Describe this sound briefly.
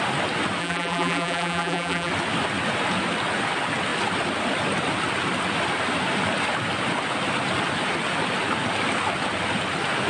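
Rocky forest stream rushing over boulders: a loud, steady, unbroken rush of water.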